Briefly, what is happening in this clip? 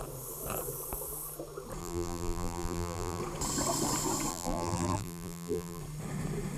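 Scuba diver breathing through a regulator.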